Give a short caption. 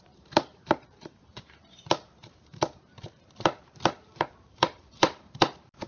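Kitchen knife chopping walnut kernels on a wooden cutting board.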